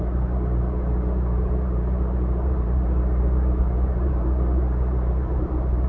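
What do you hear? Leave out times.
Car driving along the road: steady road and engine noise with a deep rumble underneath.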